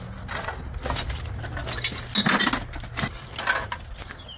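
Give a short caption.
Black steel gas pipe and fittings being handled in a tripod pipe vise: scattered metal clinks and scrapes.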